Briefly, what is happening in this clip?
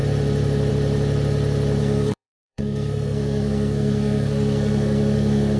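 Car engine cold-started.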